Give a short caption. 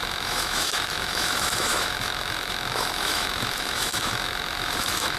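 A radio-controlled model aeroplane coming down into dead bracken and grass.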